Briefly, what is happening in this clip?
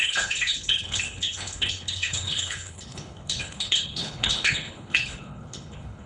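Kitchen clatter of dishes and utensils, scattered clinks and knocks.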